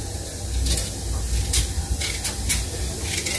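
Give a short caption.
A small knife peeling a sweet potato, its blade making faint, irregular short scrapes through the skin, over a low steady hum.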